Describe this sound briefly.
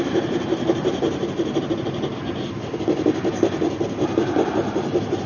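Coloured pencil shading a small box on paper.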